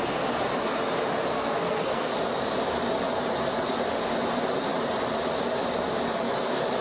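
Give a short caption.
Steady roar of a jet aircraft in flight, engine and rushing air, with faint high whining tones.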